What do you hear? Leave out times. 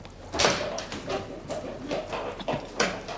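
Knocks, clicks and clatter of a man climbing a stool and hooking gravity boots over an overhead bar.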